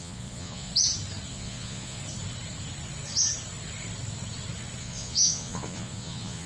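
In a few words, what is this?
bird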